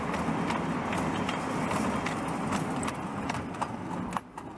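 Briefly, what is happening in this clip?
Miniature steam locomotive working toward the listener, its exhaust beating in an even rhythm that grows louder.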